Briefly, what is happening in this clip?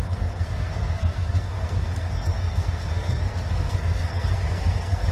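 Diesel locomotives of a Pan Am Railways freight train approaching: a deep, steady engine rumble that grows louder as the train comes closer.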